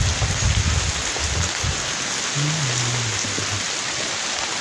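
Steady rain falling, an even hiss, with low rumbles in the first two seconds and a short low hum a little past halfway.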